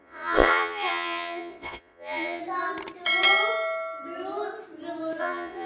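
Young children's voices singing a Tamil rhyme in short phrases. Sharp clicks come in between the phrases, and a bell-like ring sounds for about a second partway through.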